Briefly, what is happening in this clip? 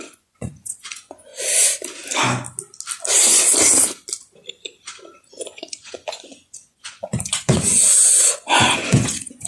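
Close-up eating sounds: chewing of crunchy cucumber slices and instant noodles, with wet mouth sounds in short, irregular bursts.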